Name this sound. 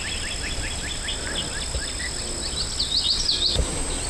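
bird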